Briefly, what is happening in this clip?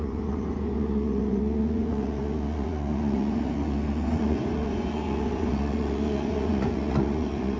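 Diesel engine of a JCB 205 NXT tracked excavator running steadily under working load while it digs and swings its bucket.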